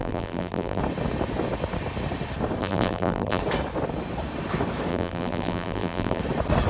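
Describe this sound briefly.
Passenger train running through a tunnel, heard from an open coach doorway.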